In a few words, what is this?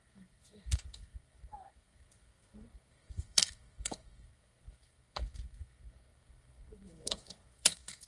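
handled objects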